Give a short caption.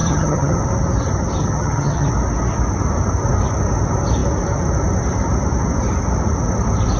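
A steady, high-pitched drone of insects over a low, even rumble of light traffic, with scattered short bird chirps.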